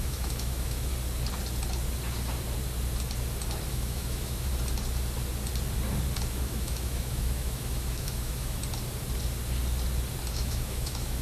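Light, irregular computer keyboard keystrokes and mouse clicks over a steady low hum.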